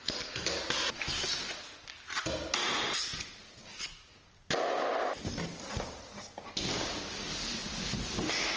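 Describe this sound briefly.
Cardboard motorcycle shipping crate being pulled open, its panels scraped, torn and dropped, with repeated thuds.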